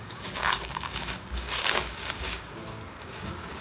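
Plastic wrapping crinkling in short, irregular crackles as it is pulled and peeled off a glass bottle by hand.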